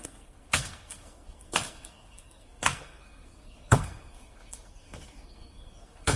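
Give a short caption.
A Fiskars XA3 machete chopping into a spruce trunk.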